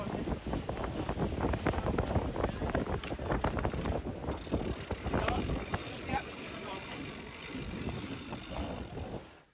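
Wind buffeting the microphone aboard a racing catamaran under sail, with steady rushing noise and a stream of small rattles and clicks from the boat. It cuts off suddenly near the end.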